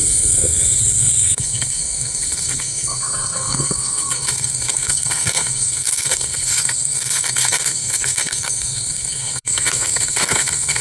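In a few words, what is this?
hammering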